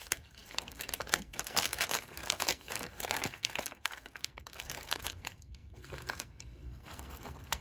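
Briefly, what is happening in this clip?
Plastic food packaging crinkling as it is handled: snack wrappers and the meal pack's clear plastic bag.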